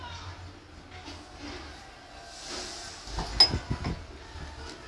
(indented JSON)
{
  "title": "Egyptian Clashes",
  "date": "2011-01-28 13:07:00",
  "description": "After the friday 28 muslim prayer people started to protest against the 30 years regime. Here the clashes between people and police.",
  "latitude": "31.19",
  "longitude": "29.90",
  "altitude": "15",
  "timezone": "Africa/Cairo"
}